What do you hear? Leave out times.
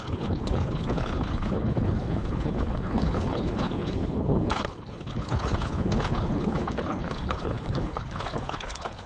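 Wind buffeting an action camera's microphone on a fast downhill mountain-bike run, mixed with the tyres rumbling over a dirt trail and the bike rattling and clattering over bumps.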